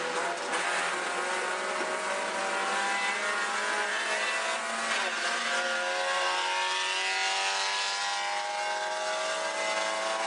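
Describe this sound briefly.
Spec Miata race car's four-cylinder engine running hard at high revs, heard from inside the cockpit.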